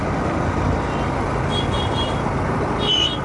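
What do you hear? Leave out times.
Riding a Bajaj Pulsar NS160 motorcycle through dense city traffic: steady engine, tyre and wind noise, with several short, high-pitched horn beeps from the surrounding vehicles.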